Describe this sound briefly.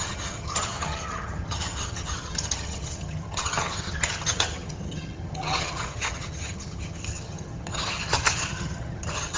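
Knife blade scraping a cuttlefish bone, rasping off chalky flakes in short, irregular strokes with occasional sharper clicks.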